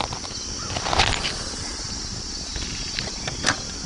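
Steady outdoor ambience with a constant high insect drone, with a few sharp clicks: two close together about a second in and one near the end.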